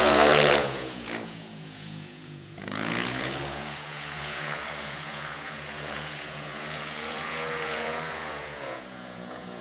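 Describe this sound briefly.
A speedway bike's 500cc single-cylinder engine lapping the track.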